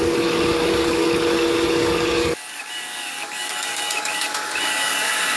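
A small machine motor running with a steady hum, cut off abruptly about two and a half seconds in. A fainter hiss with a few light clicks follows.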